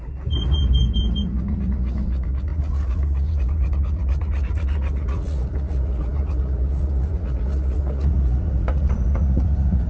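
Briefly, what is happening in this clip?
A dog panting steadily inside a moving car, over the low rumble of the road.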